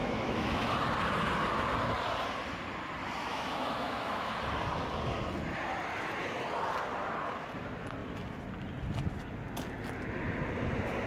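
Road traffic passing: vehicles going by one after another, each a swell of tyre and engine noise that rises and fades, the loudest about a second or two in.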